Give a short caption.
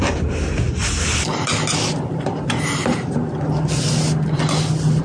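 Hand-sewing through thick cotton rope with a long metal needle and warp cord: soft rubbing and rustling as the cord is drawn through the rope and the rope is handled.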